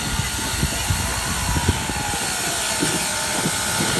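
Steam locomotive rolling slowly, with irregular low thumps and clanks from its running gear over a steady hiss.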